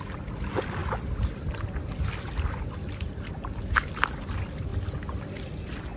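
Footsteps wading through shallow floodwater, with splashing and sloshing at each step; two sharper splashes come close together a little past halfway.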